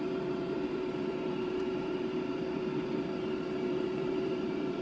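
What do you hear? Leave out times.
Steady hum of a kitchen appliance's electric fan, holding one constant pitch over a hiss.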